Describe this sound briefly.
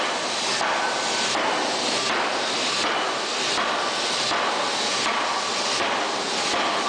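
A C41-2000kg pneumatic forging hammer pounding a red-hot steel flange blank on its anvil.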